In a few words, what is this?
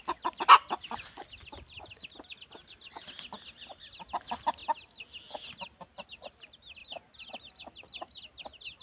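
chicken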